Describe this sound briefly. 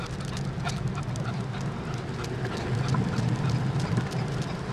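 Longboard wheels rolling over asphalt, a steady low rumble with many sharp clicks scattered through it.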